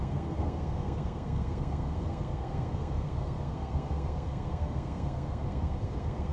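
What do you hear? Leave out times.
Steady rushing cabin noise inside an Airbus A320 cockpit in flight on approach, with a low even hum beneath it.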